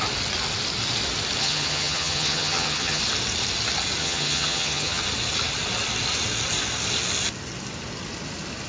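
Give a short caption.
Rushing water of a mountain stream and river, a steady hiss.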